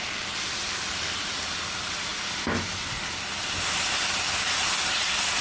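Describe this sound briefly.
Onions, bacon and brown sugar sizzling steadily in a skillet.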